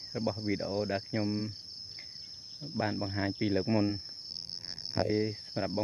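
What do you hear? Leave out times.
A man talking in stretches, over a steady, high-pitched drone of insects.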